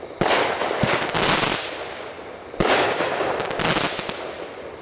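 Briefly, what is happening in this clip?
Pyro Planet Spitfire, a 500-gram consumer firework cake, firing shot after shot, about twenty in all, sometimes two in quick succession.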